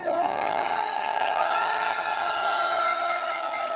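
Cricket crowd breaking into loud cheering and shouting, many voices at once. It comes in suddenly at the start, and several long held cries carry through to the end.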